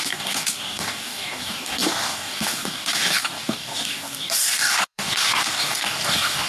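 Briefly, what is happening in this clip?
A wooden spoon stirring raw chicken drumsticks in a metal bowl: repeated clicks and scrapes against the metal with wet squelching of the coated meat. Hens cluck now and then in the background.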